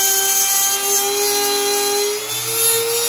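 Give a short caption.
Trim router running with its bit cutting a groove in a wooden board, the motor's pitch dipping and recovering under the cutting load; the bit is a dull one.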